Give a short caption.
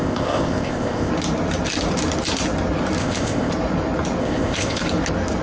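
Irregular light clicks and taps of a utensil against a pan while brittle is being made, over a low steady hum.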